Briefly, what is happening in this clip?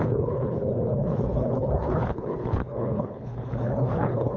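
Dishwasher wash cycle heard from inside the tub through a waterproof camera housing: a steady, muffled rush of water jets spraying and splashing over the camera.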